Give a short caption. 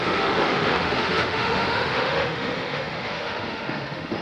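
HM Coastguard search-and-rescue helicopter flying over.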